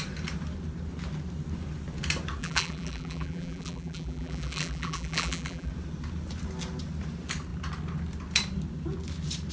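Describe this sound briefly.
Light, irregular clicks and taps of a walker being lifted and set down on the floor with each short step, over a steady low hum.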